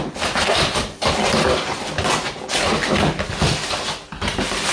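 Cardboard packaging being handled: a long white inner box scraping and sliding against its brown shipping carton and being opened, in irregular rubs and rustles.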